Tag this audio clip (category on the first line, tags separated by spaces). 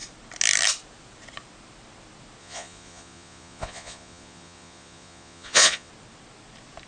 Sound effects > Objects / House appliances
Antique Analog Film Camera 35mm